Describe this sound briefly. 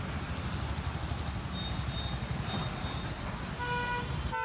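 Busy city road traffic: a steady rumble of car, scooter, motorcycle and lorry engines and tyres.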